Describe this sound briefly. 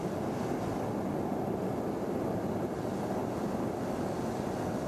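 Hot-air balloon's propane burner firing.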